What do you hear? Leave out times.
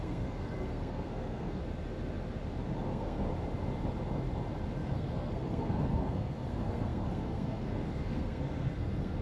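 Passenger ferry's engines running steadily under way: a constant low drone carrying a few held steady tones over a rush of noise.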